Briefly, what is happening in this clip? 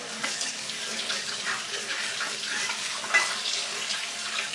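Tap water running into a sink while a cutting board and cleaver are rinsed.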